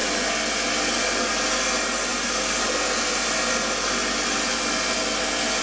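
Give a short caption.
Bench grinder running with a wire wheel, a Volkswagen engine valve held by hand and turned against it: a steady whirring hiss of wire bristles scrubbing carbon, scale and rust off the valve.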